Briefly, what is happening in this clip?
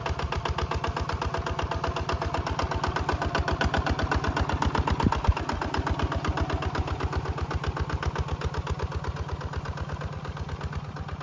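Single-cylinder diesel engine of a two-wheel walking tractor chugging steadily under load as it pulls a plough through dry paddy soil.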